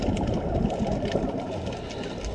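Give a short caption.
Scuba regulator breathing heard underwater.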